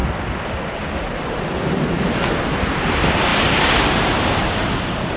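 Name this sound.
ocean waves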